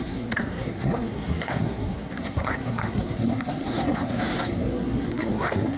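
French bulldog chewing crunchy snacks, with irregular crunches.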